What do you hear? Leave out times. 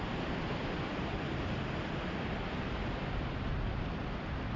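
Steady rushing noise of wind buffeting a head-mounted GoPro's microphone while cycling, with a deep rumble underneath that rises and falls a little.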